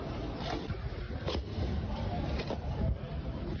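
Road traffic noise, a loud low steady rumble, with a few short sharp clicks in between.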